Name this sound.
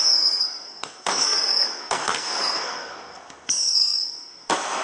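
fireworks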